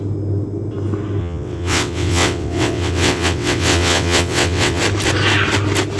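Red chili flakes shaken from a spice shaker over a bowl of flour: a quick rattle of about five shakes a second that starts about one and a half seconds in and stops near the end, over a steady low hum.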